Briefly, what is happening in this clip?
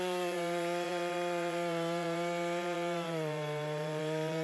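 Husqvarna 395XP two-stroke chainsaw on a Granberg Alaskan mill running at full throttle through a long rip cut in a fir log. The engine note stays high and steady, sagging slightly a few times as the chain takes load.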